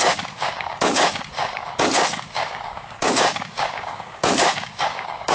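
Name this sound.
gun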